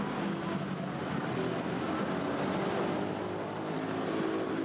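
Steady street traffic noise: motor vehicles running past on the road, a continuous wash of engine and tyre noise.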